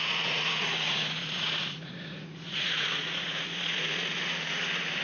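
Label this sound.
vocal imitation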